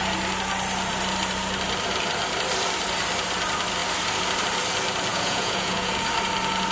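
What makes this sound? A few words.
polishing lathe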